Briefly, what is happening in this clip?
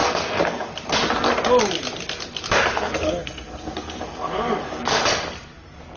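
Small antweight combat robots clattering in the arena.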